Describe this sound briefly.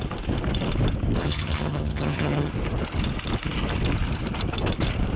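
Mountain bike rolling fast down a dirt trail: tyres running over packed dirt and small stones, with many quick clicks and rattles from the bike, under heavy wind buffeting on the microphone.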